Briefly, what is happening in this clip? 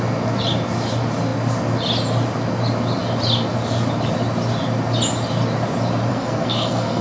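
Songbird chirps: about a dozen short, sharp high notes at irregular intervals, over a steady low hum.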